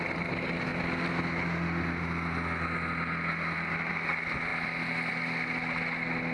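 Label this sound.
motorboat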